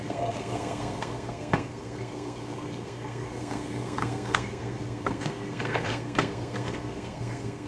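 A handful of faint, sharp clicks from a Lenovo G50 laptop's plastic bottom access panel as it is slid and unclipped from the base, spread over several seconds, over a low steady hum.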